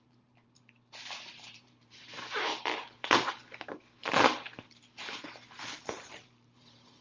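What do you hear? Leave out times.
Package wrapping being torn open and crinkled by hand: an irregular run of sharp tearing and crunching noises in clusters, with brief pauses, and a few loud rips.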